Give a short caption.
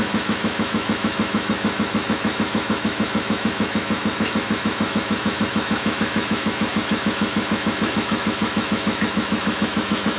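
Samsung WF80 front-loading washing machine in its spin stage.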